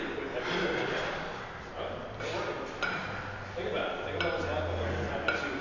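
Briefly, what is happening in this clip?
Indistinct voices in a large gym room.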